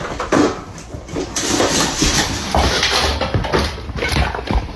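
Dogs eating from stainless steel food bowls: repeated irregular clinks and knocks of the metal bowls being pushed about, with a denser stretch of eating noise in the middle.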